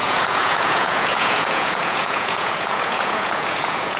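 Crowd applauding, with a steady rhythm of clapping about three claps a second running through it, easing off slightly near the end.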